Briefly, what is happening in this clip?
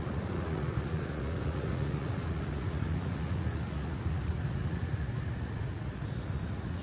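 City street traffic: a steady, unbroken din of motorbikes and cars passing on the road.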